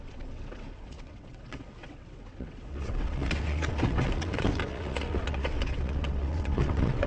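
Car heard from inside the cabin, its engine droning low while it jolts over a rough, grassy forest dirt track. Sharp crackling and knocking grows louder and denser from about three seconds in.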